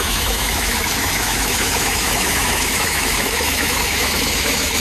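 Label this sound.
water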